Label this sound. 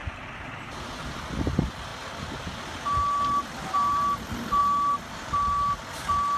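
reversing alarm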